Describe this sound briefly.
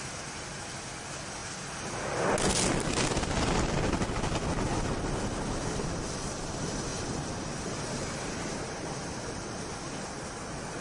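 A distant industrial explosion.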